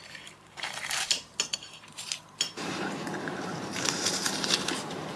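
Metal chopsticks clicking and scraping against a ceramic plate as pieces of fried chicken cutlet are picked up, followed by eating sounds as a piece of the crisp cutlet is bitten and chewed.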